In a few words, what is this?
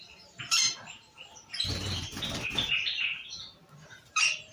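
lovebird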